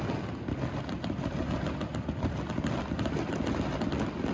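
Fireworks and firecrackers going off on all sides, very loud: a dense, continuous rumble of distant bangs with many sharp crackling pops throughout.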